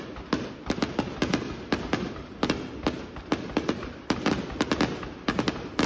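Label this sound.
fireworks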